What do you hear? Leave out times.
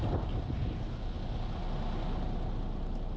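A truck running steadily with a low rumble and hiss.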